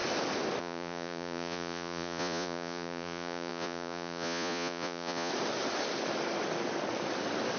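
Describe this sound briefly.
Waves washing at the shoreline with wind buffeting the microphone.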